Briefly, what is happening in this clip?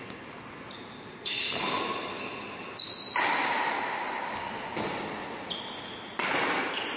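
Badminton rally.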